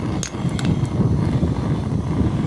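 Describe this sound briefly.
Wind buffeting the microphone, a heavy uneven rumble, with a few sharp clicks of a metal spoon against the saucepan and ramekins.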